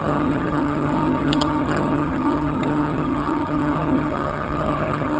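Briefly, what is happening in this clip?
Raleigh Talus 29er mountain bike rolling along an asphalt path: a steady tyre hum over a low rumble, breaking off briefly now and then.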